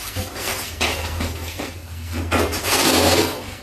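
Kitchen handling noises as groceries are put away, with a short rubbing scrape about three seconds in.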